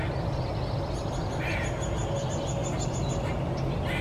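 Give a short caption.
Eastern gray squirrel giving its alarm call.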